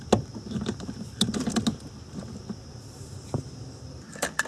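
Small plastic clicks and knocks of a scan tool's cable plug being pushed into the car's diagnostic connector under the dashboard and handled, with a quick run of clicks near the end.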